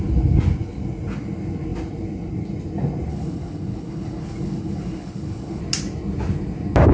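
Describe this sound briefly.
A steady low rumble with a faint hum and a few soft clicks.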